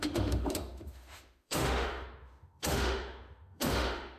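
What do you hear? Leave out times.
Hammer blows on a steel socket used as a driver, knocking the old front axle bearing out of a Yamaha Grizzly 660 front knuckle clamped in a bench vise.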